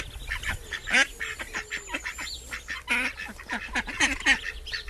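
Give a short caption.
Ducklings peeping in a rapid, continuous chatter, with occasional louder, lower calls from adult ducks.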